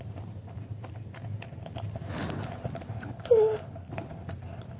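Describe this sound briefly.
Chewing a soft, cake-like chocolate pie with a purple filling: wet mouth clicks and smacks.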